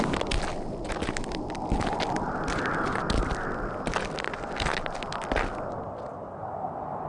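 Footsteps on a dirt road: a string of irregular crunching steps that die away about five and a half seconds in, leaving a faint steady background.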